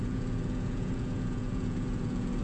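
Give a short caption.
Combine harvester running steadily with an even mechanical drone.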